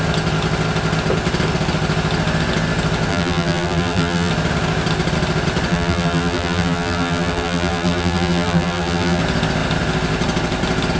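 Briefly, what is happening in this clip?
Small two-stroke petrol generator running steadily.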